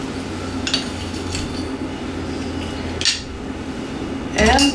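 Light clinks and taps of a spoon and salt container against a mixing bowl as salt is added to flour, with one sharper tap about three seconds in. A voice starts speaking near the end.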